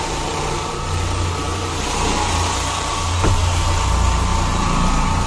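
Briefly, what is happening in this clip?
Carpet-cleaning machine running steadily.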